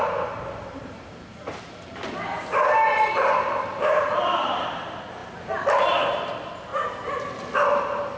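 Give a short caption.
Dogs barking and yipping over indistinct talking, with a few sharp thumps.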